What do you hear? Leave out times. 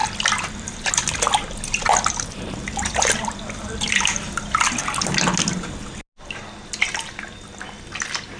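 A hand squeezing and kneading soaked maida dough under water in a steel bowl: irregular splashing, squelching and dripping, busiest in the first two thirds.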